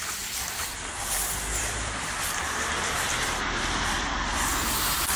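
A steady rumbling rush that swells louder over several seconds, like a motor vehicle passing on a nearby road, heard over dogs scrabbling in loose dirt.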